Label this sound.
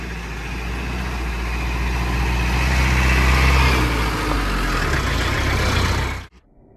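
truck engine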